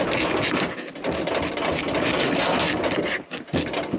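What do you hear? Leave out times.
Chef's knife slicing through sweet potato and knocking on a wooden cutting board.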